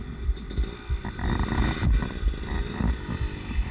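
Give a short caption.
Dirt bike engines running.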